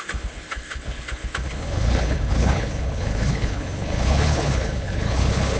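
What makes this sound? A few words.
motorcycle engine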